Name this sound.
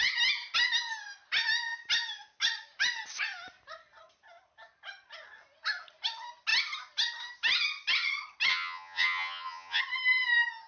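puppy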